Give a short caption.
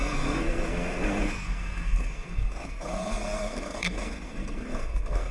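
Dirt bike engine heard from on board, revving up and down over and over as the bike is ridden along a rough trail, with a steady deep wind rumble on the microphone. A couple of sharp clicks come in the latter part.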